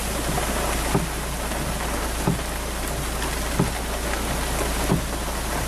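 Heavy rain falling steadily on a flooded street and pavement, with a soft low thump repeating about every second and a quarter.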